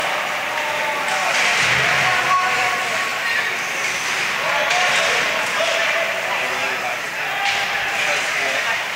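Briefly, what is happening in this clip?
Ice hockey rink ambience during live play: indistinct voices of players and spectators over the scrape of skates on ice, with occasional knocks of sticks and puck.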